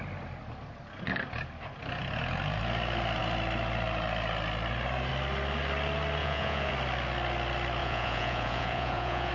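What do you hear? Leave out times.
Kubota L4708 tractor's four-cylinder diesel engine running while it drags soil with a rear grading blade, its pitch drifting up and down as engine speed changes.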